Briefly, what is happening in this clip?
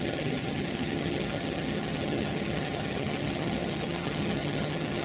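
Niagara River rapids rushing just above the American Falls: a steady, even sound of white water.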